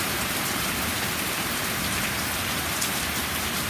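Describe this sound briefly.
Heavy, steady rain falling on trees and a patio during a thunderstorm.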